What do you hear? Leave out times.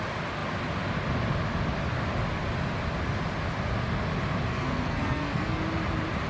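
Steady wash of ocean surf breaking, mixed with wind on the microphone.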